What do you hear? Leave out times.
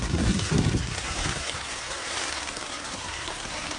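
Rain pattering steadily on an umbrella overhead.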